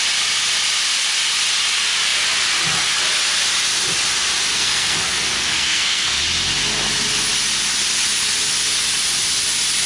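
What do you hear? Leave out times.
Prussian P8 (class 38) steam locomotive 38 2267 running on the track with a loud rumble and a few clanks.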